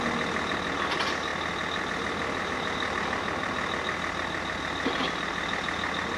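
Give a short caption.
Mercedes-Benz Actros road-rail truck running on the track.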